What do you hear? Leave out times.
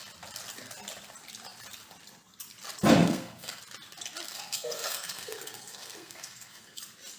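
Plastic potato chip packets crinkling and rustling in hands while chips are crunched and chewed, a steady crackle of small sharp sounds.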